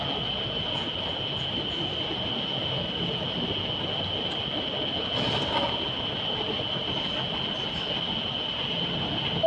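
Steady background hiss with a constant high-pitched whine. A boy's voice calls out at the very end.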